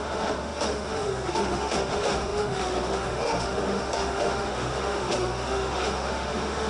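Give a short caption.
Kubota M6040SU tractor's four-cylinder diesel engine running steadily under load as it pulls a disc plow through dry ground.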